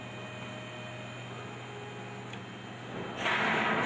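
Small CNC engraving router with its X-axis motors running as the gantry homes to its reference point: a steady hum with thin whining tones that shift and die away. About three and a half seconds in, a louder rushing noise takes over.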